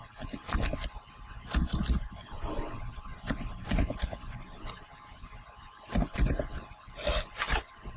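Computer keyboard typing: a dozen or so separate keystroke clicks at an uneven, slow pace.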